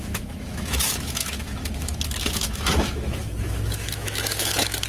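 Steady low hum of shop background noise with scattered light clicks and rustles, brightest near the end as a bag of sweets is handled on a metal peg.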